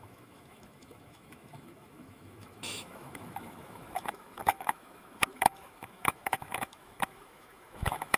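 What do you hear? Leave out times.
Muffled underwater sound heard through a camera's waterproof housing on a scuba dive: many scattered sharp clicks and taps.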